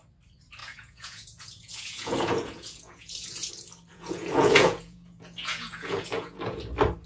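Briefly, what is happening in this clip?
Water poured from a plastic bowl over a baby monkey on a plastic stool, splashing and running off onto the tile floor in several pours. It opens with a short plastic clatter, the loudest sound.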